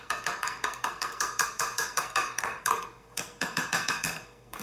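Egg wash being beaten in a bowl, the utensil clinking against the side of the bowl about five times a second; it stops about four seconds in.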